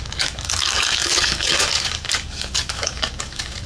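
Small resealable plastic bags of diamond-painting drills crinkling as they are handled, in irregular bursts that thin out after about two seconds.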